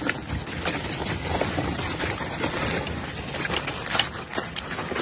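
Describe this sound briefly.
A child's push-walker cart with small plastic wheels rolling over asphalt as a dog pushes it: a steady gritty rumble with many irregular clicks and rattles.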